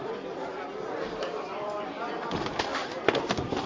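Boxing gloves landing in an exchange of punches: a quick run of sharp slaps, thickest in the second half, over background crowd chatter.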